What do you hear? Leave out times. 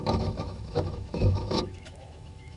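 Vervet monkeys handling the camera housing close to the microphone.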